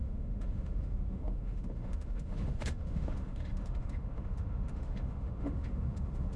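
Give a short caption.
Truck engine running steadily while the truck drives along, with a low rumble and road noise heard from inside the cab.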